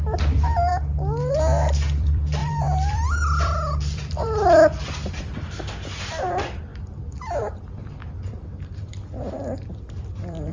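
Three-week-old Dogo Argentino puppies whining and squeaking: a string of short cries that slide up and down in pitch. The loudest comes about four and a half seconds in, and the cries grow sparser and fainter after that. A low rumble runs under the first half.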